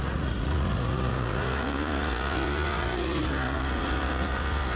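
Motorcycle engine accelerating: its pitch rises for about three seconds, drops sharply at a gear change about three and a half seconds in, then holds steady.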